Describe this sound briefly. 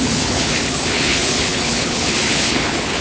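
Compressed-air spray guns hissing steadily as they spray paint onto wooden furniture. The hiss drops briefly a few times as a trigger is let go.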